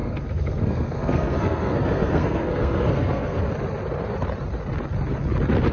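Heavy wind buffeting the microphone aboard a panga running through choppy water, over a continuous rush of water along the hull.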